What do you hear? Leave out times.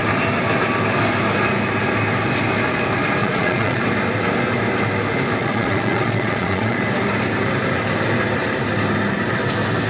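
Hyd-Mech S-20 Series III horizontal band saw cutting through 2-inch schedule 80 steel pipe under coolant. It makes a steady machine noise with a whine that slowly drops in pitch as the blade feeds down through the pipe.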